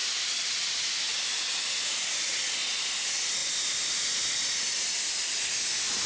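Compressed air hissing steadily out through a pressurized sandblast pot's open deadman valve and blast line, bleeding off the compressor's pressure.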